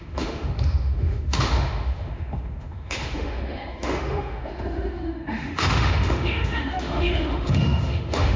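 Badminton rackets striking shuttlecocks in a feeding drill, a sharp hit every second or so, echoing in a large gym hall, the loudest about five and a half seconds in. Low thuds from footwork on the wooden court floor run under the hits.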